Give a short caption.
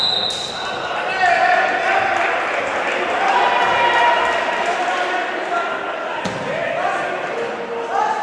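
Indoor minifootball match sound: players' and spectators' voices echoing in the hall, with the ball being kicked and bouncing on artificial turf.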